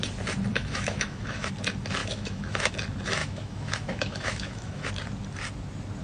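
Close-up chewing of crisp salad leaves: a quick, irregular run of small crunches that thins out near the end.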